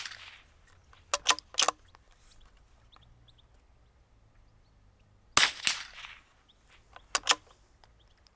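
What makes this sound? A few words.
rifle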